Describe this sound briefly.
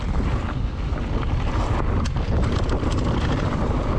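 Wind buffeting the camera microphone while a mountain bike runs fast over a rough trail, tyres rumbling with constant rattles and knocks.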